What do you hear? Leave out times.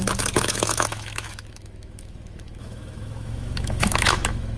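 Car tyre rolling over and crushing bell peppers and other food, with crunching and cracking over the low running of the car's engine.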